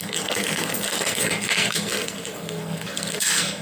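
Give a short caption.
Thin plastic wrapper of a processed cheese slice being peeled open by hand, crinkling.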